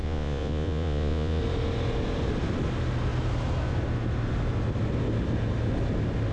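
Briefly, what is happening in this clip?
Motorcycle engine running at a steady cruise, with wind rushing over the microphone. A thin whine drifts slightly in pitch now and then.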